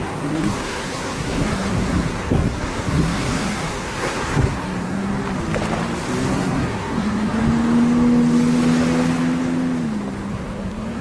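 Jet ski engine running out on the water, its pitch rising and falling as it throttles and turns, then holding steady for a couple of seconds before dropping near the end. Wind buffets the microphone over small waves lapping at the shore.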